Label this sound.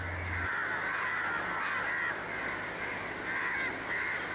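crow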